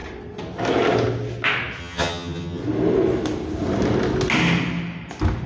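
A sliding window sash pushed along its track, with scraping runs and three sharp knocks as it meets the frame, the loudest about two thirds of the way through.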